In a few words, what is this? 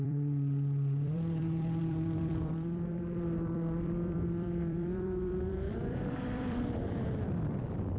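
jet ski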